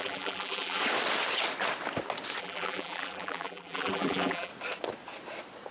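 Plastic wrapping and the vinyl of a new air mattress rustling and sliding as it is unpacked and spread out, in a few irregular bursts with some light knocks.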